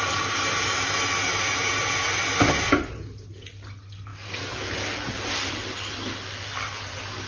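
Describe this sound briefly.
Tap water running into a bathroom sink.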